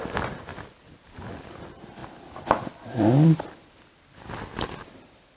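Handling noise of a cable and a tablet on a table, with a few sharp clicks as a micro-USB plug is pushed into a tablet charging dock and the tablet is set onto it. Around the middle comes a short hummed sound from a person's voice, the loudest part.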